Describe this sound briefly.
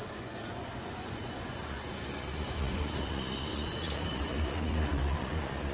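City street noise with a tram passing close by.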